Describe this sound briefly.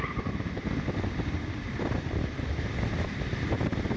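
SUV accelerating hard from a standstill.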